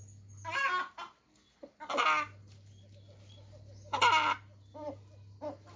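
Farmyard fowl calling: three loud calls about a second and a half apart, then a few softer ones near the end, over a steady low hum that drops out for a moment about a second in.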